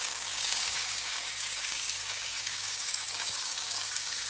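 Curry-marinated chicken breast fillets sizzling in olive oil in a stainless steel frying pan: a steady crackling hiss, slightly louder in the first second, that cuts off suddenly at the very end.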